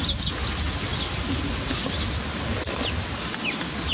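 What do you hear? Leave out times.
Red-wattled lapwing calling: runs of short, sharp, falling notes repeated in quick series, coming in bursts with pauses between, over steady outdoor background noise.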